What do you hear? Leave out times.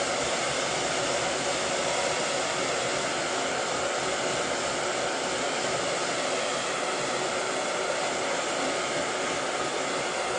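Handheld hair dryer running steadily, blow-drying a cat's fur.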